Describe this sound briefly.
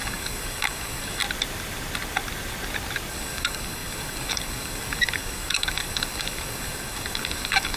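Steady hiss of water heard through a towed underwater camera's housing.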